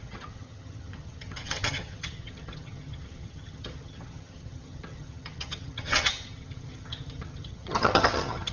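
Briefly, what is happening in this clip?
Scattered small clicks and light metallic clinks from hand work on a Subaru Lineartronic CVT valve body: bolts and parts being handled and started by hand. They come in several short clusters.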